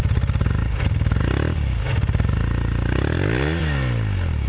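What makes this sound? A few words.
UTV engine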